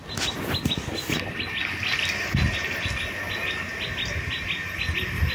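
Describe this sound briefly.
Birds chirping, with scattered short clicks and rubbing from a cloth wiping down a wet motorcycle.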